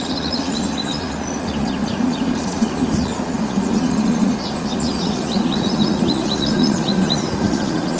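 A male chaffinch singing and chirping in short high notes throughout, over a steady low rumble of background noise.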